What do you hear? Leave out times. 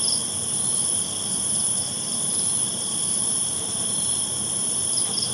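Nighttime chorus of crickets and other insects: steady high-pitched trilling at several pitches.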